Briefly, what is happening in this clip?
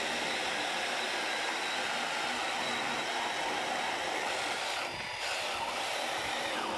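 Two cordless electric mini chainsaws, a 6-inch SEYVUM and a Milwaukee, running at full speed and cutting through a log at the same time, their chains ripping through the wood.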